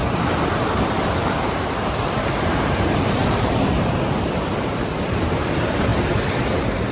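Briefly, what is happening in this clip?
Mediterranean surf washing onto the shore, a steady rushing noise, with wind buffeting the microphone in a low rumble.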